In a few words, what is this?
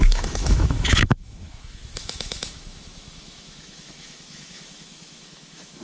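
airsoft gun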